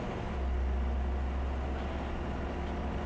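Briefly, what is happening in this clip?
Scania OmniCity single-deck bus under way, heard from inside the cabin: a steady engine hum with road noise.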